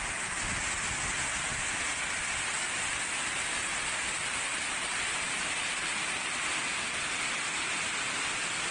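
Floodwater pouring over the broken edge of a collapsed asphalt road into the hollow beneath and running across the flooded surface: a steady rushing of water.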